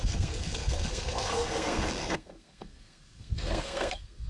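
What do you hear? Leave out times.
A DeWalt cordless drill running in short bursts, driving screws into a wooden box.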